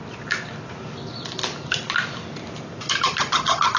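A few light cracks and taps as eggs are broken into a ceramic bowl, then from about three seconds in a fast, steady clicking of chopsticks beating the eggs against the sides of the bowl.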